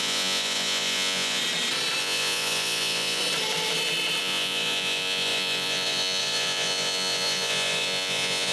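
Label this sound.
bandsaw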